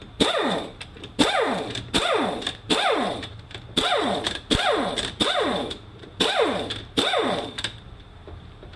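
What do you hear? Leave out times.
Hand ratchet run back and forth on the valve-body bolts of a 5R55E transmission, backing them out.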